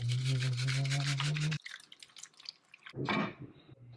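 Seasoning shaken over a beef roast in a slow cooker: a quick run of rapid rasping strokes lasting about a second and a half. After a pause comes a sharp knock about three seconds in, then two clicks as the control knob of a Hamilton Beach slow cooker is turned.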